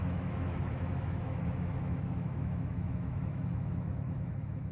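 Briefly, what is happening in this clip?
Jet-drive rescue catamaran with twin two-stage waterjets running at speed close by: a deep, steady engine-and-water rush.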